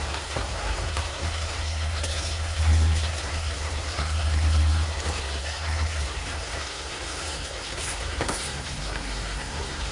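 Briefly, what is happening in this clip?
Fermented soybean paste frying in hot oil in a metal kadai, with a steady sizzle.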